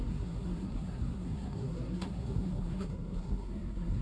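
Car driving over a rough dirt track: steady low engine and road rumble, with a couple of light knocks about two and three seconds in.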